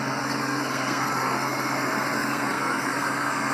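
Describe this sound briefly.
Diesel engine of an asphalt paver running steadily under load as it lays asphalt, growing somewhat louder as the machine passes close by.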